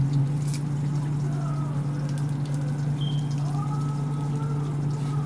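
Steady low machine hum of restaurant equipment, with burger wrapping paper crinkling briefly a few times as it is handled.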